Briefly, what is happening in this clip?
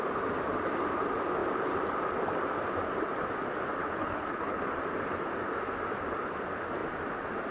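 Rocky mountain stream running over small cascades between boulders.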